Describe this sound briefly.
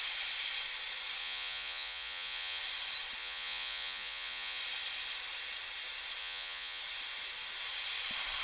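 High-speed dental air-turbine handpiece with a chamfer bur, running with its water spray while cutting a crown preparation. It gives a steady high hiss, with a faint high whine that dips and rises in pitch now and then.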